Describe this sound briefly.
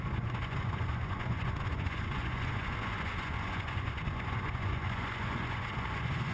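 Loud, steady freefall wind rushing and buffeting over the camera microphone during a skydive.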